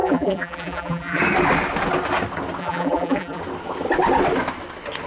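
English tippler pigeons cooing in a small wooden loft, several separate coos with short pauses between them.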